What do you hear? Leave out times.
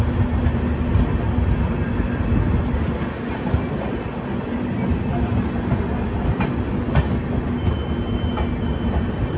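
Express train rolling along the rails, a steady rumble and hum with scattered wheel clicks.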